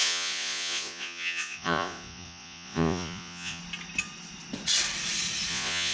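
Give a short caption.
A pressurized spray canister hisses cleaner onto an angle grinder's aluminium gear housing in two bursts, with knocks and clinks between them.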